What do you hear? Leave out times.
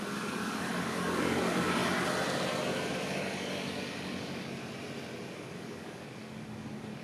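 A vehicle passing by.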